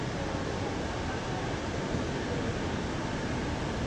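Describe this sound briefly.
Steady, loud rushing noise with no distinct events or voices standing out.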